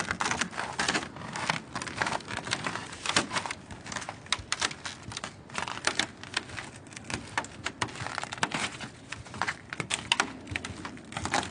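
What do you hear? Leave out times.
Footsteps crunching on a snow-dusted wooden boardwalk, a dense, irregular run of crunches and creaks as two people walk.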